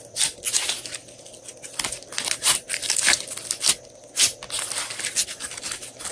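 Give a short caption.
Glossy slime squeezed and kneaded by hand, giving a dense, irregular run of sharp clicks, crackles and pops.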